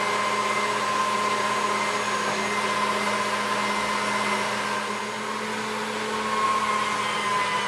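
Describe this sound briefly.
Electric pasta machine motor running steadily with a hum and a whine as black sesame noodle dough feeds through its rollers and cutter.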